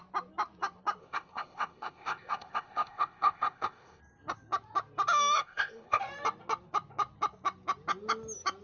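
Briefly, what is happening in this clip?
Chickens clucking.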